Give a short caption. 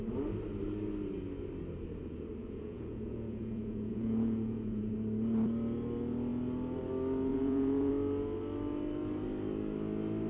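BMW 325is race car's inline-six heard from inside the cockpit at full throttle, revs climbing.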